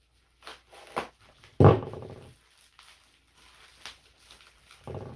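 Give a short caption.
Parcel being unwrapped by hand: scattered clicks and rustles of packaging.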